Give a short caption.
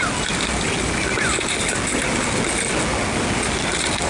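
Handling noise: scattered clicks and rustles over a steady background hiss.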